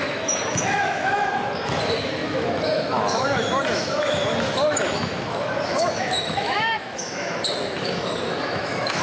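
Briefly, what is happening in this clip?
A basketball bouncing on a hardwood gym floor during play, with players and spectators calling out. The sound echoes in the large hall.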